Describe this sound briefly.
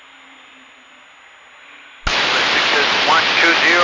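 Air traffic control radio chatter.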